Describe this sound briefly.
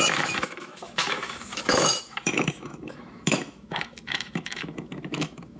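Ice cubes being cracked out of a plastic ice cube tray and dropped clinking into a drinking glass.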